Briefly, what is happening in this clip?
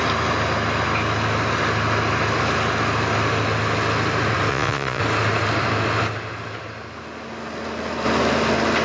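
Same Diamond 265 tractor's diesel engine running steadily under load, driving a Maschio Gabbiano rotary power harrow through the soil.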